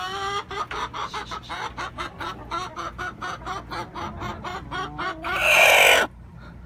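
Domestic hen clucking in a fast run of short clucks, then one loud harsh squawk near the end that cuts off suddenly.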